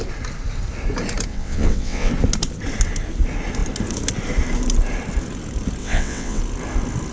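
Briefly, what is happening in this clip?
Mountain bike riding over a dirt trail, heard from a handlebar-mounted camera: a steady low rumble of tyres and wind on the microphone, with frequent sharp clattering knocks as the bike goes over bumps.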